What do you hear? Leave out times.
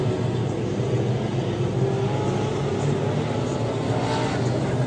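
A pack of USRA limited modified dirt-track race cars running laps, their V8 engines sounding together in a steady drone that swells and eases slightly as the field goes around, heard from the grandstand.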